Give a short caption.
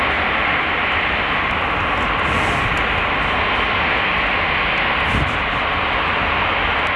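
An Airbus A380's four Rolls-Royce Trent 900 turbofan engines run at low taxi power, a steady, even jet engine noise.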